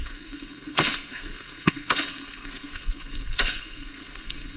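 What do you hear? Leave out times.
Ice tools and crampon points striking into a frozen icefall.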